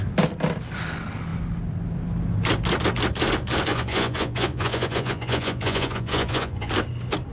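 Typewriter keys clacking in a fast run of typing that starts about two and a half seconds in and lasts some four seconds, after two single clicks near the start, over a faint steady low hum.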